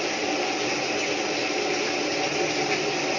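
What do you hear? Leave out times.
Water running steadily from a hose into a large metal pot and splashing.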